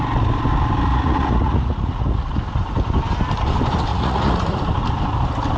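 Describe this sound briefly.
Motorcycle engine running while riding, with steady road and wind rumble; the engine note rises and falls with the throttle.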